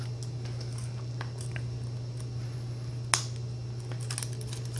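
Scattered light clicks and taps of fingers working the plastic and flex-cable parts inside an opened tablet, with one sharper click a little past halfway, over a steady low hum.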